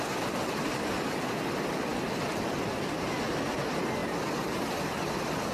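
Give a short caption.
Rough, stormy sea surf: heavy waves breaking and churning against a rocky shore. A continuous rush of water that rises and falls gently in loudness.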